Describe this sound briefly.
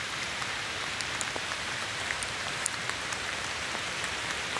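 Steady rain falling, an even hiss with scattered sharp drip ticks.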